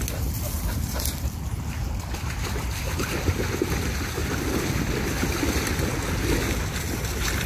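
River water flowing and rippling past a stone bridge pier, a steady rushing that grows a little fuller in the middle. Wind rumbles on the microphone underneath.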